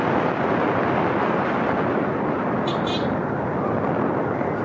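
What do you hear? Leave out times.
Steady rushing wind and road noise from a moving vehicle.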